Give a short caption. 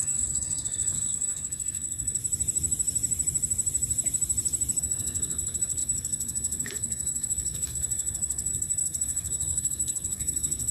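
Steady high-pitched insect trilling with a fine rapid pulse, over a low rumble.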